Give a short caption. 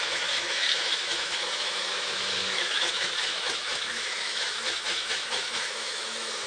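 Ninja personal blender running, chopping spinach and cucumber with only a little water into a thick green drink. The motor runs steadily.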